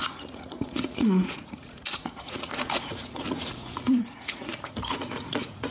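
Close-miked chewing and lip-smacking of food, irregular wet clicks and smacks, with a couple of short hums of the voice about a second in and again about four seconds in.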